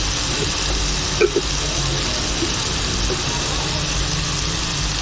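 Chopped onions and tomatoes frying in oil in a pan, sizzling steadily, with turmeric and chilli powder just added. A light knock about a second in.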